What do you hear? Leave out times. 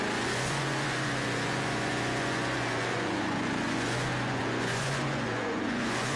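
Detroit Diesel 318 two-stroke V8 of a Ford WT9000 truck running loud and steady at idle.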